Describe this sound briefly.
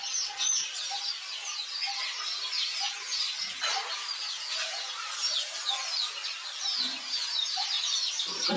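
Many small birds chirping and twittering in a dense, continuous chorus of quick high notes, with a few sharp clicks.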